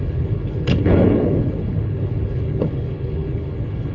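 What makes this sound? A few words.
pistol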